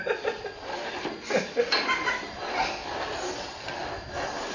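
Upturned bowls knocked and slid about on a small tabletop as they are shuffled, with scattered clinks and knocks, most of them about one and a half seconds in, and some soft chuckling.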